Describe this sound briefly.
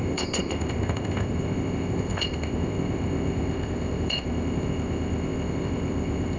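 Scattered metallic clicks and clinks of a wrench and steel parts as bolts are fitted on a Caterpillar 3406 engine block's timing plate.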